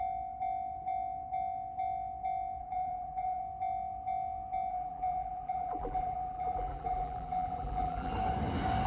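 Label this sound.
crossing bell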